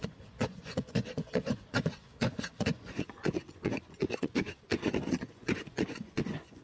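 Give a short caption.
Wooden digging sticks jabbing and scraping into hard, dry soil.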